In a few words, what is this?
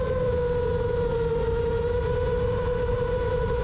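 drone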